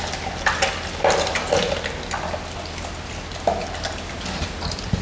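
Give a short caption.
Doberman chewing and pulling at a whole raw turkey.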